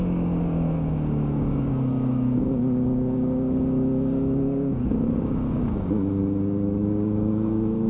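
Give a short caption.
Benelli TNT 600i's inline-four engine through an aftermarket IXIL exhaust, riding through the gears.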